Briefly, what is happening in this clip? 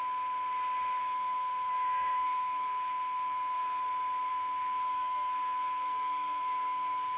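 A Midland 3001 CB radio's speaker putting out a steady, fairly high test tone over a light hiss: the receiver demodulating a tone-modulated signal from a signal generator while its IF transformers are aligned.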